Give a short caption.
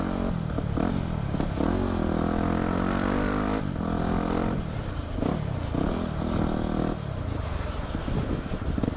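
Yamaha WR250 supermoto's single-cylinder four-stroke engine heard from the rider's seat, accelerating through the gears. The pitch climbs in long rising sweeps and drops back at each shift, several times over.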